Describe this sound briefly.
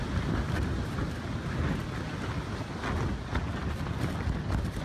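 A storm beating on a tent, heard from inside: a steady rushing noise with many sharp slaps and patters on the fabric.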